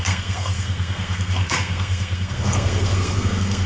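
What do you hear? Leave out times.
Close-up eating sounds: noodles slurped and a chicken foot chewed, with a few sharp clicks scattered through, over a low steady hum.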